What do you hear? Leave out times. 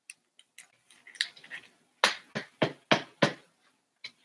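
A few light clicks and a brief rustle.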